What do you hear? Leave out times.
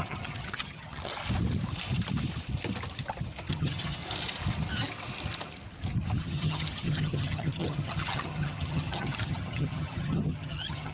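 Gusting wind buffeting the microphone over the wash of sea water around a small outrigger boat, with scattered rustles and knocks as a nylon gill net is pulled aboard by hand.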